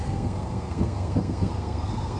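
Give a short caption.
Boeing 737-800 jet engines running during landing.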